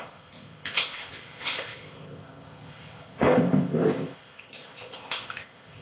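Liquor bottles and small tasting glasses being set down and shifted on a counter: a knock at the start, a couple of short scrapes, a louder clunk about three and a half seconds in as a bottle is put down, then a few light clicks.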